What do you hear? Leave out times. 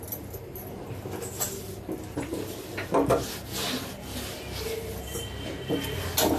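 Hands wiping and scrubbing a stainless-steel gas stove, with rubbing and handling noise and a few sharp knocks against the metal stove body.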